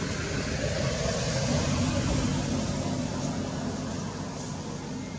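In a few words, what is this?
vehicle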